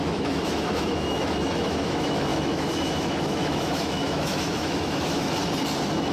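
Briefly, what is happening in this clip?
Industrial household-appliance shredder running, a steady heavy mechanical drone with a thin high squeal held throughout, as a refrigerator is fed down the chute toward its rotary cutters.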